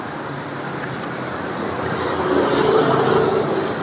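Road traffic: a passing vehicle's engine grows louder to a peak about three seconds in, then fades, over a steady background hum.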